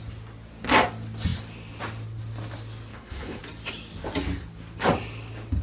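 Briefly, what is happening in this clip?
A dog rubbing and squirming against a woven rug, making a few short scratchy scuffs.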